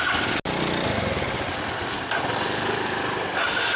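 Steady outdoor background noise with a vehicle engine running, broken by a brief dropout about half a second in.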